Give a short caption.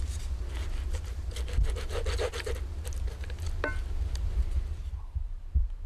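A wooden spatula scraping and stirring through food in a cast-iron skillet, a run of quick rasping strokes over a steady low rumble.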